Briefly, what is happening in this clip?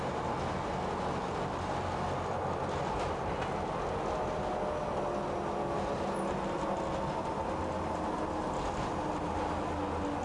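Tram in motion on its rails: a steady rumble of wheels and running gear.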